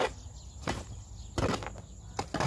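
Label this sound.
garden tool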